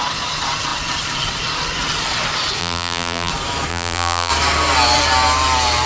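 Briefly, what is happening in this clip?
Power saw running and cutting wood, its pitch wavering up and down.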